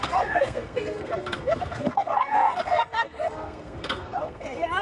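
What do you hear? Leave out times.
Several children's voices laughing, squealing and calling out over one another in high, excited bursts.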